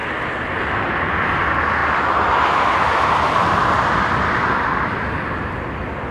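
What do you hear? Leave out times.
Turbofan engines of a Boeing 777 airliner on short final passing close by: a loud roar with a high whine, fading as the jet goes down the runway.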